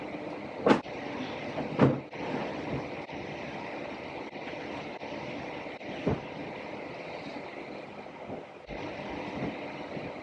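Bedding being handled while a bed is made: a steady rustling rush of sheets and duvet with three short knocks.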